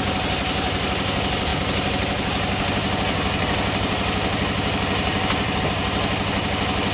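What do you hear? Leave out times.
Band sawmill running steadily, its blade cutting lengthwise through a long teak plank: a continuous machine drone with a steady hiss over it.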